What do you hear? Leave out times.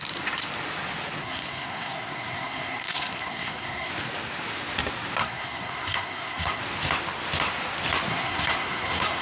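A large kitchen knife chopping an onion on a wooden cutting board.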